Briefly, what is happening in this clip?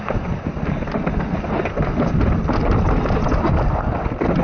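Mountain bike riding fast down a rocky dirt trail: tyres rumbling and crunching over dirt and stones, with frequent clattering ticks and knocks from the bike over bumps, and wind rushing on the microphone.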